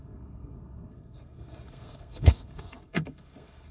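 A small dog's short, high-pitched squeaky whines mixed with knocks and thumps of the phone being handled in the car, the loudest thump about halfway through. Before that, a low steady rumble of the car cabin.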